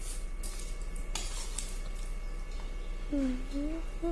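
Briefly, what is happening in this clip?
A few sharp clicks of a metal spoon against steel plates as food is served.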